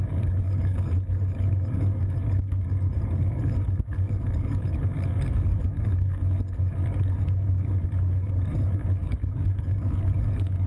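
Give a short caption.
Loud, steady low rumble of wind and road vibration picked up by a GoPro Hero 2 mounted on a bicycle's seat post, riding on a wet paved path, with a few faint knocks.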